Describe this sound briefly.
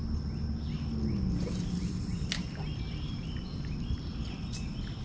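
Outdoor ambience: scattered short bird chirps over a steady thin high-pitched tone and a low hum, with a few faint clicks.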